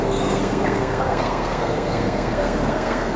Shopping Aricanduva - Avenida Aricanduva - Jardim Marilia, São Paulo - SP, Brasil - Pianista em uma praça de alimentação
Gravação de um pianista feita na praça de alimentação do Shopping Interlar Aricanduva no dia 06/04/2019 das 19:47 às 19:57.
Gravador: Tascam DR-40
Microfones: Internos do gravador, abertos em 180º
São Paulo - SP, Brazil, 6 April 2019, ~20:00